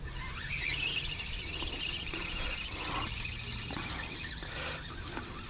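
Spinning reel on a feeder rod being wound in, a high whirring squeal from the reel for about five seconds.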